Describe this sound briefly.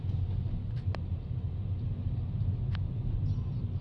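Car engine and road noise heard from inside the cabin while driving: a steady low rumble.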